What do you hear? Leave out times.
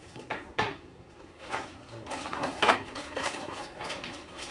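Irregular clicks, taps and light clatter of hard parts being handled while LED backlight strips are fitted inside an opened TV.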